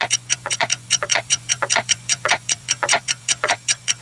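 Rapid, uneven ticking like several clocks ticking at once, about six or seven ticks a second, over a faint steady hum.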